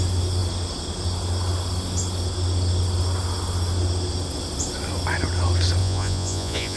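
Steady, high-pitched chorus of crickets and other insects, over a low steady rumble.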